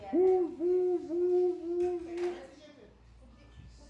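A person's voice holding a wordless note at a steady pitch, swelling about five times over two and a half seconds before it stops.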